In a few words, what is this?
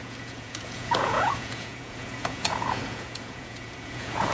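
cat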